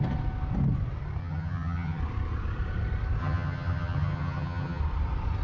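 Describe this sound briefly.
BMC 3.0-litre four-cylinder diesel engine of a 1965 Austin VAK 100 truck idling with a steady low rumble.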